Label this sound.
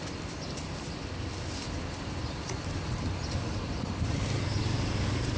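plastic tape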